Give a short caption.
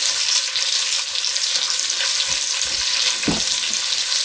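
Sliced onion and carrot sizzling steadily in hot bacon fat and olive oil in a pan as they brown.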